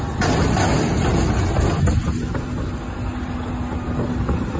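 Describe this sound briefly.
Front-loader recycling truck's diesel engine running hard to drive the hydraulics while its forks hold a dumpster upturned over the cab.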